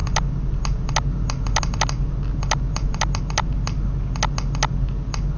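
Computer mouse button clicking in a quick, irregular run of about five clicks a second as strokes of handwriting are drawn in a paint program, over a faint steady low hum.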